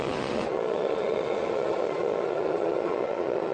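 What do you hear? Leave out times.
Steady, fairly loud din of a busy exhibition hall, a mix of crowd noise and model vehicle motors with no single sound standing out.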